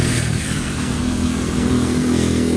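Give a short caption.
Motorcycle engine running on the move.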